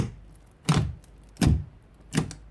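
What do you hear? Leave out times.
Hands squeezing, stretching and kneading a big lump of slime studded with foam beads.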